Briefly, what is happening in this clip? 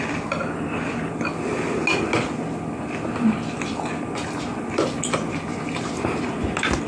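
Spoon clinking and scraping against a cereal bowl now and then as cereal is eaten.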